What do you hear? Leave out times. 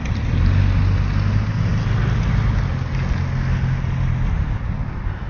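Low rumble of wind on the microphone.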